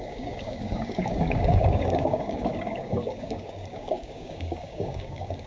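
Muffled underwater ambience: a low, gurgling rumble of moving water that swells about two seconds in and then eases off, with faint scattered clicks.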